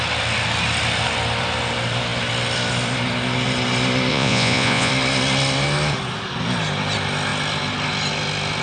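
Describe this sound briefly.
An engine running with a steady low drone that slowly grows louder.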